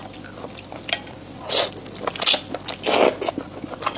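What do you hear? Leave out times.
Close-miked mouth sounds of oysters being bitten off bamboo skewers and chewed: irregular sharp clicks and smacks.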